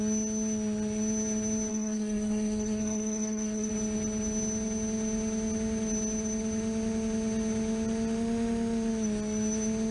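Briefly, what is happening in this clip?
TBS Discovery quadcopter's electric motors and propellers humming at a steady pitch with a faint high whine above it.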